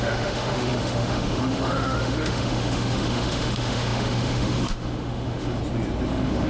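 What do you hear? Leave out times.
Air-handler blower running steadily with a low electrical hum. It is kept running by a burnt heat-strip relay on the control board that has melted shut and feeds power back to the blower.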